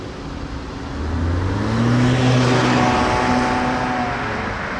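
Electric train running past, its traction motors whining over the rush of the wheels; the sound swells to a peak about three seconds in and then eases off.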